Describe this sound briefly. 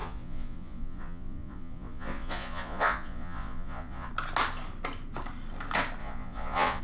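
Hands opening and handling a hockey trading-card box and its packaging: about ten sharp clicks and crinkles, spread irregularly over low room tone.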